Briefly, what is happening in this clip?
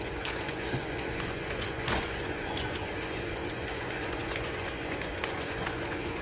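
Plastic fish bag rustling and crinkling, with water pouring out of it as the bag is tipped into a small glass tank. The rustles and light clicks come in scattered bursts over a steady low hum.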